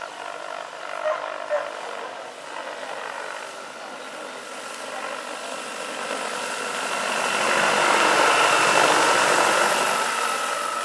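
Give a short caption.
Large electric scale model Hughes 500 helicopter (2.65 m rotor) in flight.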